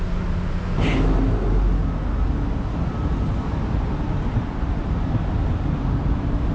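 City street traffic: a steady low rumble of car engines and tyres, with a brief hiss about a second in.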